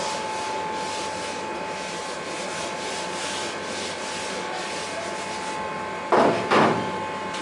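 Whiteboard duster rubbing across the board in repeated wiping strokes, then two sharp knocks close together about six seconds in.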